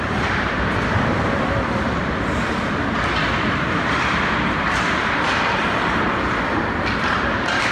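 Skate blades scraping across rink ice as a steady hiss that swells and fades, with a few sharp clacks near the end.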